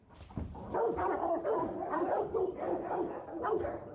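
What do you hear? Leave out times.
Rottweilers barking in fast volleys of repeated barks, with a couple of short lulls between volleys.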